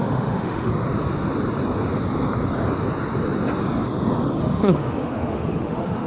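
Steady rush of turbulent water pouring through a weir floodgate, with a brief short sound about five seconds in.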